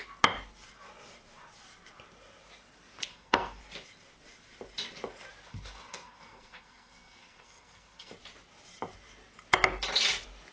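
Wooden rolling pin rolling out dough on a countertop: scattered sharp knocks as the pin is set down and lifted against the counter, with handling of the dough in between, and a louder burst of clatter and rustling about nine and a half seconds in.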